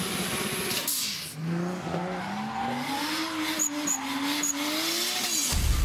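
A car drifting: tires squealing in a long slide while the engine's pitch climbs steadily as it revs higher. A loud low boom comes just before the end.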